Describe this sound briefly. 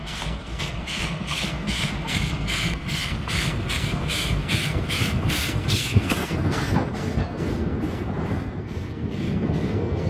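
1958 WP-class Pacific steam locomotive 7000 'Ashoka' working hard as it approaches and passes at speed.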